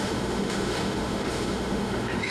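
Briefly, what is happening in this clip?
Badminton string being pulled through the racket's strings and grommets.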